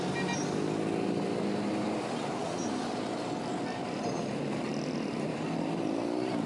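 Vehicle engine running on the road over steady road noise, its pitch sliding up and down a few times as the speed changes.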